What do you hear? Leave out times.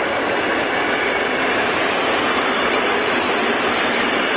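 Passenger coaches rolling past on the rails with a steady, loud rush of wheel-on-rail noise.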